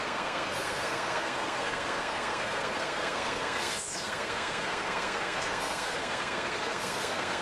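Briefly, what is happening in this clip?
Heavy-haulage truck running close by: a dense, steady diesel noise with no clear pitch.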